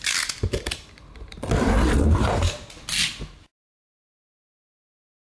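Cardboard shipping box being opened by hand: several noisy bursts of tearing, scraping and rustling packaging with a few sharp clicks, ending abruptly about three and a half seconds in.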